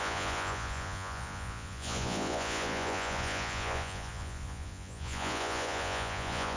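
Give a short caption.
Small sea waves breaking and washing up a pebble beach.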